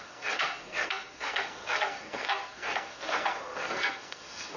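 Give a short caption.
Kitchen knife chopping fresh pasta dough into small pieces on a wooden board.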